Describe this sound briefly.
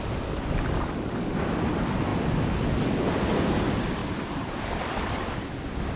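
Ocean surf: small waves breaking and washing up a sandy shore.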